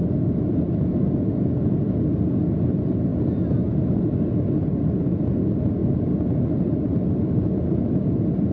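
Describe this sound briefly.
Steady, mostly low-pitched jet engine and airflow noise heard inside the passenger cabin of a Boeing 737-800 in flight, from its CFM56 turbofans.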